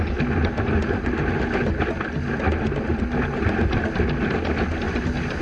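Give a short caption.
Turbulent water of a tidal bore rushing and churning around a surfboard-mounted camera, with a heavy low rumble.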